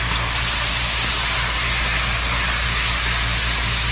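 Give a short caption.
Curried duck frying in a pot, cooked down nearly dry and sticking to the bottom, giving a steady sizzle with a low hum underneath.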